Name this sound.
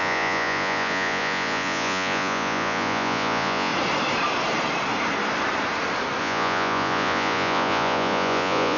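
freight train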